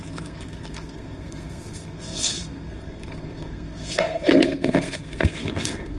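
A short soft rustle about two seconds in, then a cluster of sharp light clicks and taps, with a few more shortly after.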